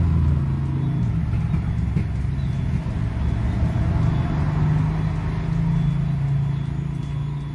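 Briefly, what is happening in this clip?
A motor vehicle engine running.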